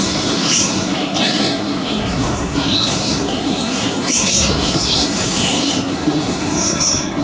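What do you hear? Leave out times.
Small aviary finches chirping: many short, high peeps and twitters, over a faint steady low hum.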